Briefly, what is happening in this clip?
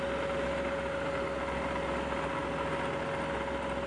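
Bridgeport Series I milling machine running, its 2 hp three-phase motor and spindle drive giving a steady whine over a low hum.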